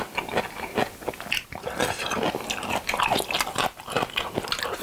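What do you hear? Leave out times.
Close-miked biting and chewing of sauce-glazed fried chicken drumsticks, the coating crunching in irregular clicks throughout.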